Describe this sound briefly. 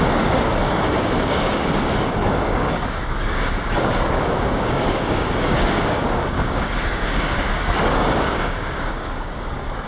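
Airflow rushing over the microphone of a camera mounted on a hang glider in flight, a steady noisy rush that swells and eases a little.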